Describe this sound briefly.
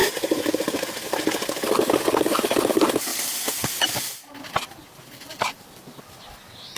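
Liquid poured from a plastic bottle into a glass bowl of ice.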